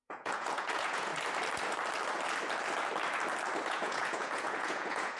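Audience applauding, starting abruptly about half a second in.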